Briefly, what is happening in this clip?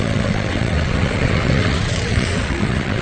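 Kobelco SK200 hydraulic excavator working: its diesel engine runs steadily, with the level swelling and easing as the machine digs.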